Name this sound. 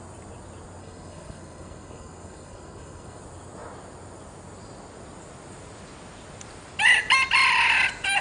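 junglefowl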